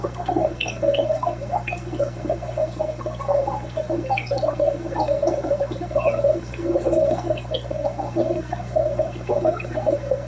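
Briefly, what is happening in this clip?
Aquarium water bubbling and gurgling continuously, with small scattered pops, over a steady low hum of the tank's equipment.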